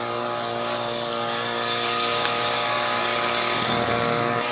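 An engine running at a steady speed, a constant drone. A hiss swells over it in the middle.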